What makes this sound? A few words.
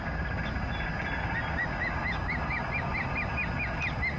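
bird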